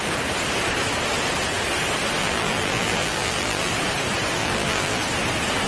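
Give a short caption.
Steady, loud rush of airflow over the microphone of a camera mounted outside a C42 ultralight in flight, with no distinct engine tone standing out.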